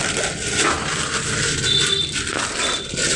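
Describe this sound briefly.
Plastic clothing packets rustling and crinkling as garments are handled and unpacked, with a few short sharp clicks.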